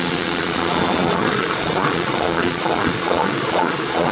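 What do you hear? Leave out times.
Cordless drill boring down into the foam core of a composite kayak's deck pillar, opening the hole out front to back into a chamber.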